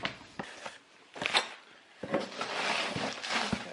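Packaging being handled while unboxing: a few sharp knocks and taps, then plastic wrapping rustling and crinkling from a little over two seconds in.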